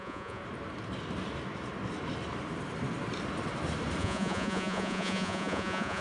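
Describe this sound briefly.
A tram running on street track close by, its wheels rumbling and rattling over the rails.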